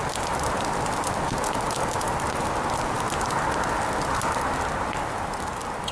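Small wood campfire crackling: scattered sharp pops over a steady hiss, fading out near the end.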